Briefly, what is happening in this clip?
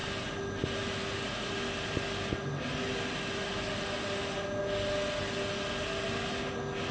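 Wide-format inkjet printer printing on vinyl: the print-head carriage sweeps back and forth with a steady mechanical whirr.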